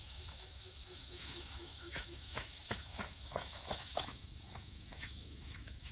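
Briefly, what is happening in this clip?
Steady, high-pitched shrilling of insects at several pitches throughout.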